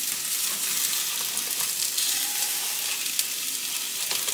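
Salmon patties sizzling steadily in a nonstick skillet while they are turned over with a spatula.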